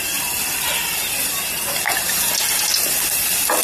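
Khoya dough balls for gulab jamun frying in hot oil, giving a faint sizzle. There is a sharp click about halfway through and another short sound near the end.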